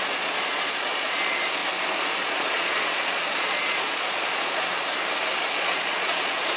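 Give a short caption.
Ice-loading machine running as crushed ice pours into it from a tipping dump truck for loading onto a fishing boat.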